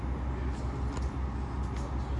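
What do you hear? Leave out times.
Steady low vehicle rumble with a few faint ticks over it.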